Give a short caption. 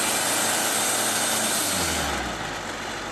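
Portable band sawmill running steadily under load as its band blade saws through a timber, engine and cutting noise together.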